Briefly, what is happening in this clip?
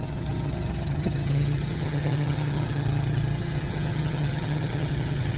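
Iseki TL2500 tractor's diesel engine working under load.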